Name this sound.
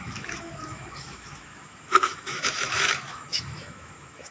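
plastic spoon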